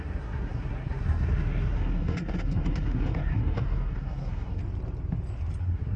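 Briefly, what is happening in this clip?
Fishing ferry boat's engine running steadily under way.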